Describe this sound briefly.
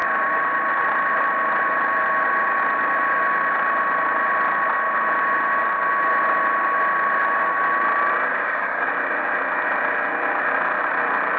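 MerCruiser 140 hp 3.0 L inline-four sterndrive engine of a 1978 Draco 20 DC running steadily with the boat under way at speed, its drone mixed with a steady rushing noise.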